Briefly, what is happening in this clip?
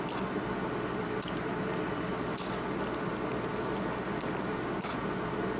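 Loose plastic Lego bricks clicking and clattering as a hand sifts through a pile of pieces, in scattered clicks over a steady background hum.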